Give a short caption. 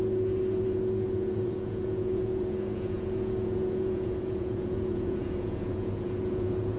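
Staten Island ferry's engines running with a steady low drone and an even hum tone above it, as the boat eases into its slip to dock.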